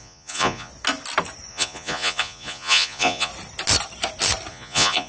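Socket wrench ratcheting and clinking on metal as the mounting bolts of a T-80 air compressor bracket are tightened down, locking in the tension on a new V-belt. The clicks come in irregular runs, several a second, and grow louder in the second half.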